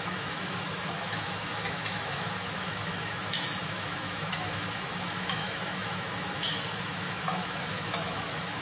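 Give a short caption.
A utensil clinking and tapping against a frying pan and a ceramic plate as seared scallops are lifted from the pan onto the plate, about a dozen light clicks spread through. A steady hiss and low hum run underneath.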